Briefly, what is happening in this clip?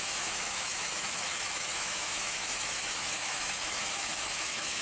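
Diced vegetables frying in hot oil in a metal kadai over a high flame: a steady, even sizzling hiss.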